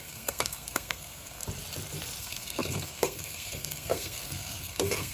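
Sliced onions frying in hot oil in a kadai: a steady sizzle, broken by scattered clicks and scrapes of a metal spoon stirring them.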